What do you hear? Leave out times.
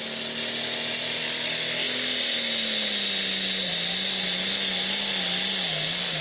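Limited Pro Stock pulling tractor's turbocharged diesel engine at full throttle during a pull.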